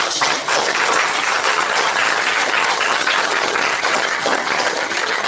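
Congregation and choir applauding: dense, steady clapping that breaks out all at once and eases off near the end.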